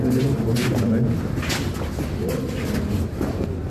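A voice speaking in short phrases with pauses, the news narration carrying on through a gap in the transcript.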